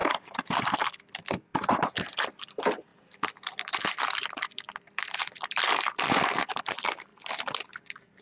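Foil and plastic wrapper of a trading card pack being torn open and crumpled by hand: irregular crinkling bursts, loudest about five and a half seconds in, thinning out near the end.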